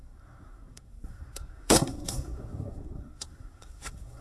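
A single loud rifle shot about two seconds in, followed by a low rolling echo, with several fainter sharp cracks before and after it.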